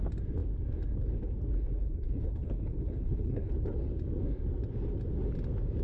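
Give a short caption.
Cyclocross bike ridden fast over a dirt course: a steady low rumble of wind and tyre noise on the bike-mounted microphone, with frequent small clicks and rattles from the bike.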